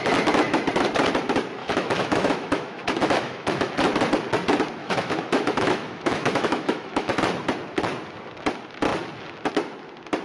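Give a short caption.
Fireworks display going off in a dense barrage of rapid bangs and crackling.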